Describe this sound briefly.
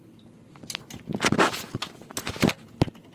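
Ratchet wrench clicking in quick, even strokes as the radiator fan mounting bolts are backed out.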